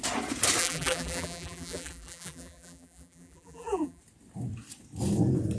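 Boxer-Malinois mix puppies at play: a rustling noise in the first half, a short falling whine about three and a half seconds in, and a short low growl near the end.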